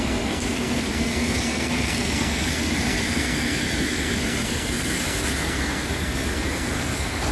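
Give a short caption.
Automatic car wash dryer blowers running with a steady loud rush of air.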